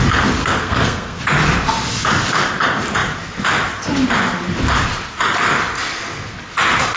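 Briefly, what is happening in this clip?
Table tennis ball pinging off bats and the table, sharp clicks in several quick clusters with short pauses between them.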